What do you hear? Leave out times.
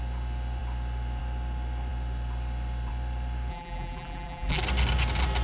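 MiniScribe 6053 MFM hard drive seeking while chkdsk scans the disk.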